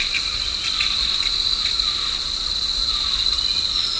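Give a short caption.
Forest ambience: a steady, high-pitched insect drone.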